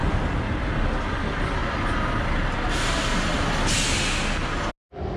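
Volvo FH tractor unit hauling a tanker trailer rolling past at low speed, its diesel engine running, with a loud hiss of air from the air brakes about three seconds in. The sound cuts off suddenly near the end.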